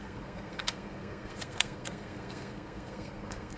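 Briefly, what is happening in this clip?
A plastic tray of watercolor paint tubes and its cardboard box being handled: a scatter of light clicks and taps.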